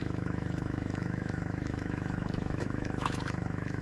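Small boat engine running steadily at an even speed, with a light click about three seconds in.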